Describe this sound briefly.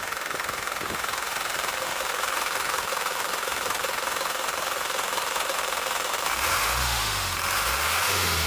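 Mitsubishi Canter truck's diesel engine running with a knocking clatter.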